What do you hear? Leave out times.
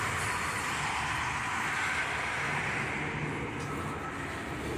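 Union Pacific freight train of flatcars rolling past, a steady rumble of steel wheels on rail with a few sharp clicks.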